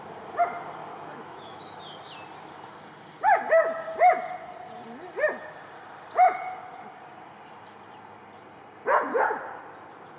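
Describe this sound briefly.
A dog barking at a red squirrel up in a tree: about a dozen sharp barks in irregular groups of one to three.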